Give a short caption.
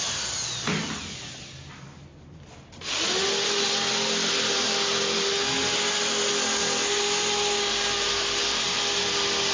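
Corded electric grinder with a wire brush wheel buffing tyre rubber.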